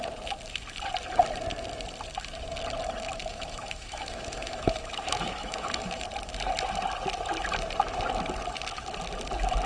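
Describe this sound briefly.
Water sloshing and gurgling, heard muffled from underwater through the camera's housing, with many small scattered clicks and a few louder swells.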